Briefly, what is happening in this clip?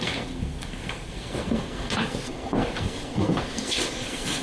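Household handling sounds in a kitchen.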